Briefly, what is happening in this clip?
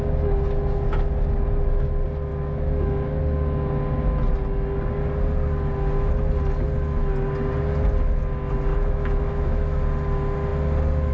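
Hitachi ZX48U mini excavator running steadily, heard from the operator's seat as the arm and bucket work: a constant low engine hum with a steady whine above it.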